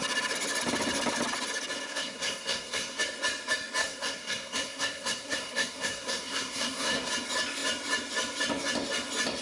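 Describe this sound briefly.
Power hammer striking red-hot steel bar stock. It starts as a steadier, hissing run of blows.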